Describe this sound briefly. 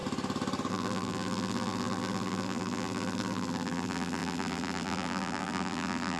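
Small engine running steadily at constant speed with a fast, even chugging pulse, driving the pump that drains the fish pond.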